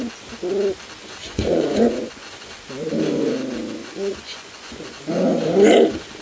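Three-week-old eurohound puppies growling as they wrestle, in a string of short bursts, the loudest about five and a half seconds in.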